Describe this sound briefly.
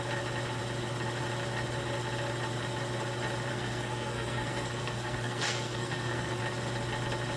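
Drill press motor running steadily with a low hum as a freshly sharpened twist drill bit cuts into mild steel with cutting oil, starting with no pilot hole.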